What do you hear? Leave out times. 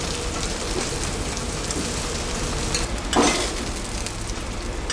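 Mullet steaks frying in oil on a large flat pan, a steady sizzle.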